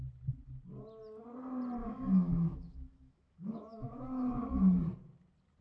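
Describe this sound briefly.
A lion roaring.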